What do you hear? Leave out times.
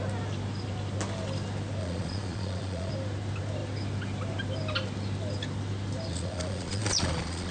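House sparrows chirping now and then.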